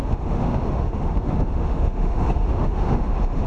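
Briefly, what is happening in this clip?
TVS Apache RR 310's single-cylinder 313 cc liquid-cooled engine running under way, heard from on the bike with heavy wind rush on the microphone.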